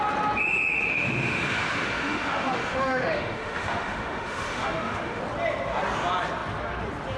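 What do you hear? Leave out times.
Ice hockey rink sound of spectators' voices and sharp stick and puck knocks.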